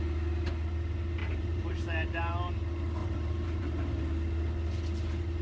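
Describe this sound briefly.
Diesel engine of an older Kobelco excavator running steadily, heard from inside the cab.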